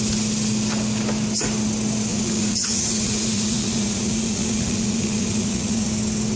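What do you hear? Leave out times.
Two loud shots from a 1-inch PVC pneumatic marble gun, line-fed with air at 130 psi.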